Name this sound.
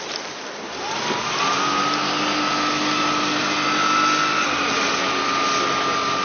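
outboard motor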